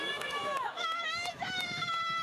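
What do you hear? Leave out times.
Track-meet spectators yelling and cheering on relay runners, several voices overlapping throughout.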